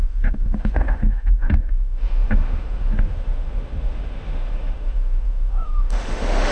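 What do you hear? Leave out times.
Low rumbling at the rim of the active Mt Yasur crater.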